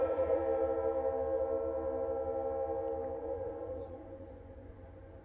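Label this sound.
train horn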